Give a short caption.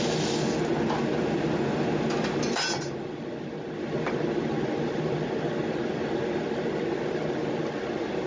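Washing up at a kitchen sink.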